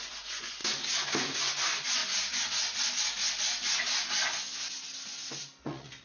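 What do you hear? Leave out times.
Hand sanding of a metal motorcycle part.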